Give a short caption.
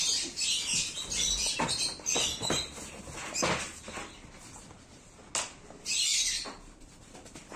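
White cockatiel being handled and stroked in a child's hands: repeated short bursts of rustling from its feathers and the hands, with a few brief falling calls.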